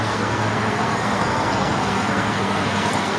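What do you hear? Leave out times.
Road traffic passing steadily, cars going by.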